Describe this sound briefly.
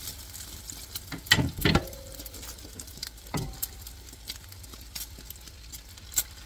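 Beaten egg for a rolled omelette sizzling in a nonstick frying pan, with a silicone spatula and metal spoon scraping and knocking against the pan now and then.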